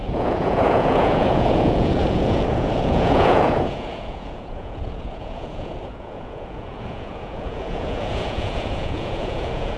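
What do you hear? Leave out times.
Wind buffeting a handheld camera's microphone in tandem paraglider flight: a steady rushing.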